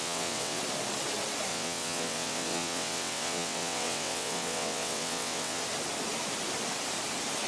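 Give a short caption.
Tall fountain jets shooting up and falling back into their basins: a steady, even rush of splashing water.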